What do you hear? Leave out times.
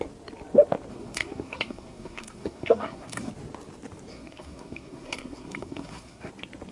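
Close-miked chewing and mouth sounds of someone eating soft green cream cake: many small wet clicks and smacks.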